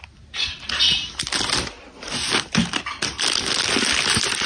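Plastic snack-bar wrappers crinkling and packaged food rustling against a cardboard box as items are handled. The rustling is sparse at first and gets busier from about three seconds in.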